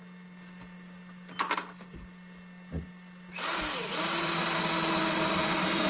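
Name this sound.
drill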